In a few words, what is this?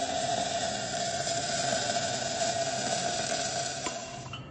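welding and hammering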